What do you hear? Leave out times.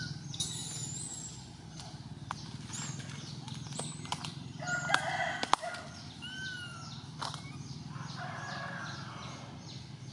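Baby long-tailed macaque crying.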